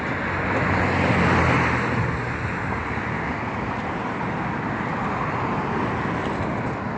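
Road traffic: a car passes close with its engine hum, loudest about one and a half seconds in, then a steady wash of traffic noise.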